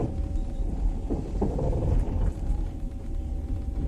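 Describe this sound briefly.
Passenger train carriage rolling slowly along the track, heard from inside: a steady low rumble with irregular knocks as the wheels run over rail joints, and a steady hum underneath.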